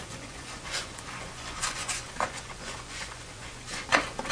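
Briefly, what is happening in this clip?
Handling noise from a foam model airplane being worked on by hand on a workbench: scattered light knocks and taps with rubbing against the foam.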